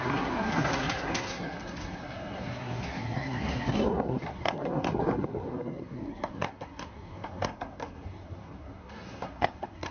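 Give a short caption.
Modern low-floor electric trams passing on street track.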